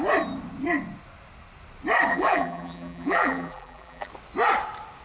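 Young Central Asian Shepherd dogs barking at someone beyond the fence: about eight loud barks in short runs, three in quick succession at the start, then pairs and single barks spaced a second or so apart.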